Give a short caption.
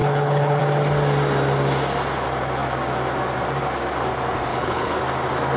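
Turbocharged Toyota Avanza's 2NR-VE four-cylinder engine droning under load.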